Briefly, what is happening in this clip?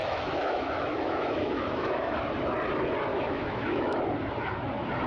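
Cessna Citation CJ4 (525C) business jet's twin turbofans at takeoff power.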